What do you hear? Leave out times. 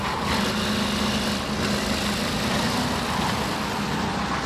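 Racing go-kart engines running, several karts lapping the circuit at once, their overlapping engine notes rising and falling as they pass.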